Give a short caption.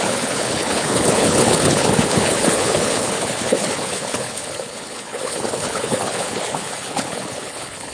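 Catfish thrashing and splashing at a pond's surface in a feeding frenzy as feed pellets are tossed in.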